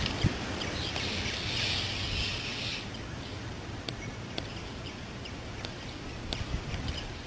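Outdoor ambience with scattered short bird chirps, and a steady hiss lasting about two seconds starting about half a second in.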